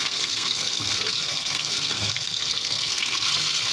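Dried fish (daing) frying in hot oil in a wok, a steady sizzle.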